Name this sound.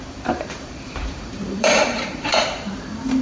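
clicks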